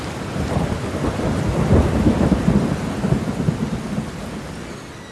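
Thunderstorm: steady rain with a low rolling rumble of thunder that swells about one and a half seconds in and then slowly fades.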